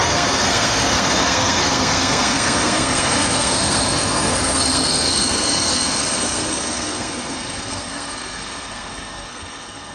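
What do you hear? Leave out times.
RVR-built class 412 electric multiple unit rolling into the station at low speed.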